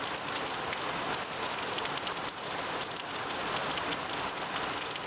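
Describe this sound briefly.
Heavy rain falling steadily on a grass lawn and the leaves of trees, a dense, even hiss of countless drops.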